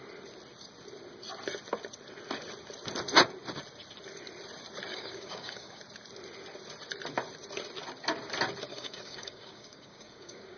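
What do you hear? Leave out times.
Irregular light taps and rustles of handling and movement around a planted terrarium.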